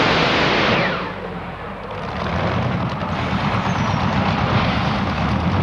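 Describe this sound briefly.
Pulling tractor's engine at full power as it drags a weight-transfer sled down the track.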